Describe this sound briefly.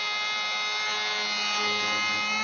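Cordless electric hand planer running with a steady high whine, its pitch wavering slightly as it shaves a board.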